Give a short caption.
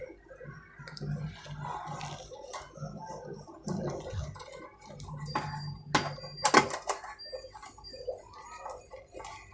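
Small screwdriver turning a fan screw into the sheet-metal casing of a computer power supply: faint scraping and ticking.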